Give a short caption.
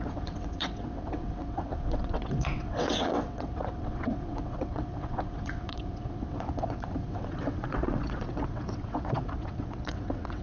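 Close-miked eating sounds of raw salmon and raw paprika: soft chewing with scattered wet clicks.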